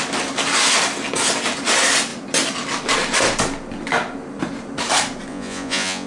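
Cardboard packaging being handled as a printed paperboard box is opened and an inner white box is slid out of it: a run of short papery scrapes and rustles, several a second.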